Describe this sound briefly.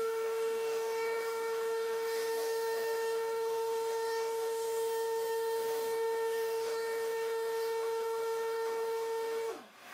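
Router motor in a router table running freely at a steady high speed, a constant whine.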